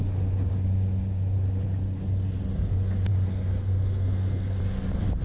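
Yamaha 100 hp outboard motor running steadily with a low hum as the boat travels through ocean swell, with wind rushing over the microphone. A sharp click comes about three seconds in, and a couple of knocks near the end.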